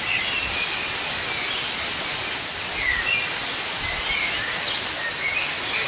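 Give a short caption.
Birds chirping, many short calls one after another, over a faint, steady rush of falling water.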